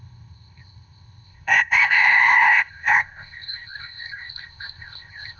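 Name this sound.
rooster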